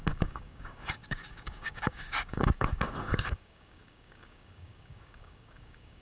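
Handling noise on a body-worn action camera's microphone: a rapid series of sharp knocks and crackles over a rustle. It cuts off suddenly about three and a half seconds in, leaving only a faint low background.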